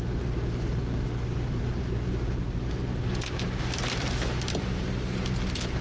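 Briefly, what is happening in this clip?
Car driving along a wet, slushy road, heard from inside the cabin: a steady low rumble of engine and tyres, with scattered sharp clicks and ticks now and then.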